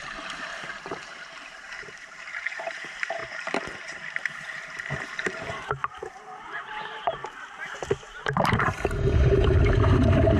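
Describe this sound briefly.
Muffled underwater sound of shallow sea water: a steady faint hum with scattered clicks and knocks.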